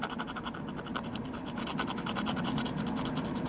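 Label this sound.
scraping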